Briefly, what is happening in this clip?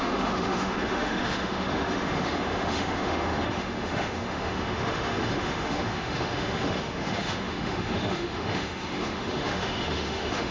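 DR1A diesel multiple unit arriving: its diesel engine and running gear grow steadily louder as it approaches.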